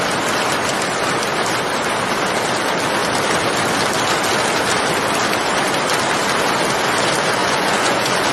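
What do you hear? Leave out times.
Rain falling steadily, an even hiss without breaks.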